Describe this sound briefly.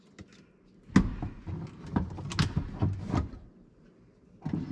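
Scattered sharp clicks and knocks with scraping between them, from hands and a knife working on plastic panels and the wiring harness, cutting loose the stock ECU cover.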